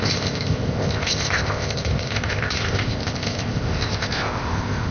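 Metal clips and carabiners on resistance-band handles and foot straps clinking as the straps are handled and fitted around the feet: a scattering of small, light clicks.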